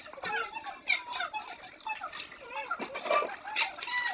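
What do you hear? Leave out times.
Dishes being washed by hand in a sink: a metal pot knocking and water splashing in a plastic basin.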